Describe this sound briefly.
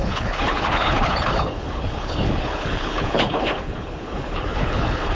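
Heavy diesel engine of a Peterbilt 389X rotator wrecker running steadily while the rotator's hydraulics lift a trailer.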